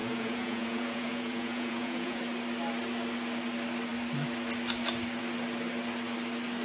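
Steady hum of an electric fan, with three quick light clicks close together about five seconds in, as metal tweezers tap the plastic tub.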